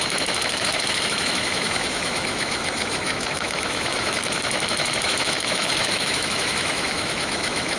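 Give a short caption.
Homemade solenoid engine running fast: a rapid, even clicking as the solenoid pulls and its contacts make and break on every turn of the flywheel.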